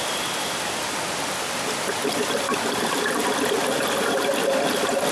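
Scuba diver's exhaled bubbles gurgling out of the regulator underwater, starting about two seconds in after a quieter stretch and running on as a busy, crackling bubbling.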